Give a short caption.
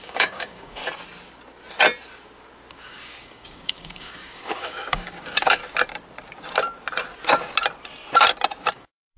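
Irregular clicks, taps and clattering of a 1986 Ford Mustang headlight housing being handled and fitted into the front header panel, in several bursts with pauses between.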